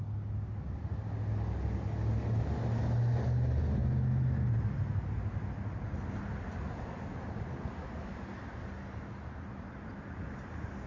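Low engine hum of a passing motor vehicle, swelling to its loudest about two and a half to three and a half seconds in and then slowly fading.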